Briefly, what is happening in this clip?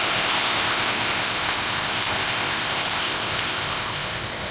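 Hot oil sizzling steadily around sliced onions deep-fried to a brownish colour.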